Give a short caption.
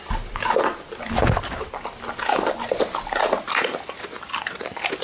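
A dog crunching and chewing a treat.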